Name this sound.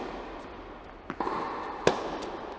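tennis ball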